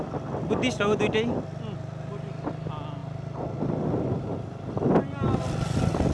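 Engine of the moving vehicle carrying the camera running steadily at road speed, a low even drone, with a short rush of noise about five and a half seconds in.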